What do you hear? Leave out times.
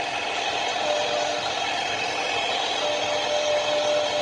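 CNC router spindle running steadily while its small end mill cuts flower-shaped outline grooves into a wooden board: an even, high hiss of cutting, with a faint steady tone that comes and goes.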